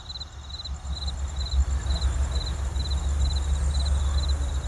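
Crickets chirping steadily, about three short pulsed chirps a second, over a low rumble.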